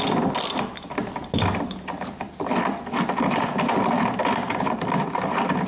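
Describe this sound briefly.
Half-inch-drive hand ratchet clicking as it backs off the spare-tire lug nuts.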